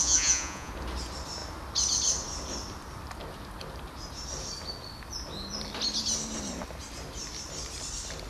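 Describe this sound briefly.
Birds chirping and calling again and again, several calls sweeping quickly down in pitch, over a steady low background hum.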